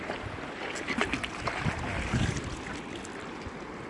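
Shallow river running over stones, with a cluster of splashes and knocks about one to two and a half seconds in as a hooked trout is brought into a landing net.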